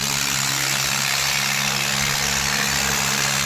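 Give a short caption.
Tractor engines idling steadily at an even pitch, over a constant background rush of noise.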